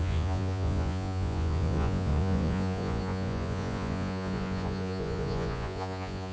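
A pickup truck crawling along a dirt trail: a low, steady engine rumble with the tyres crackling over gravel and small stones clicking now and then.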